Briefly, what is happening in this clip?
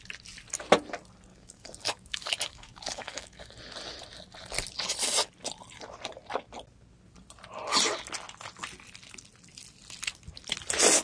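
Close-miked biting and chewing on a leg of a roasted giant squid: irregular wet clicks and crackles, with louder bursts of crunching as the chewy flesh is bitten and pulled with the teeth.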